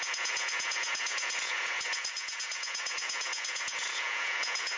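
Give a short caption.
Hand hammer striking a red-hot steel knife blade on an anvil in a fast run of blows, with a steady noise behind.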